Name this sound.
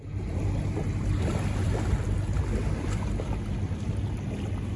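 wind and surf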